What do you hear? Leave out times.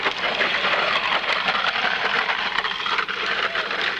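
Close rustling and crackling with many small irregular ticks, like fabric or handling noise right at the microphone.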